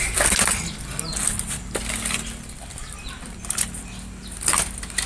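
A hooked snakehead thrashing on the line after being lifted from the pond: a few sharp slaps and rattles, the loudest just under half a second in and another near the end.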